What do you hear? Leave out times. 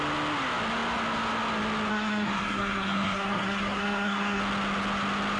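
Sport motorcycle engine pulling hard.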